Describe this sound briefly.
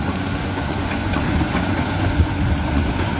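Diesel engine of a 1997 Case 9030B hydraulic excavator running steadily under hydraulic load while the boom, arm and bucket are worked and the upper structure swings. The engine note shifts a little with the load, and a few sharp clanks come through.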